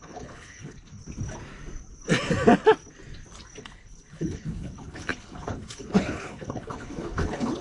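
Soft tidal mud squelching and water sloshing as a man shoves a grounded boat across a mudbank. A loud grunt of effort comes about two seconds in, and a shorter one near six seconds.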